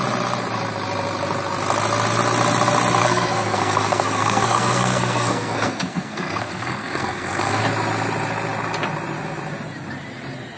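JCB backhoe loader's diesel engine running steadily as the machine moves over the dirt, with a few short knocks about five and a half seconds in. The engine sound fades over the last few seconds as the machine moves away.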